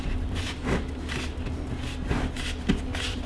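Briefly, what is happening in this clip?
Plastic lid of a five-gallon bucket being pried off by hand, making a run of clicks, creaks and scrapes as the tabs around its rim are worked loose one after another. A steady low hum runs underneath.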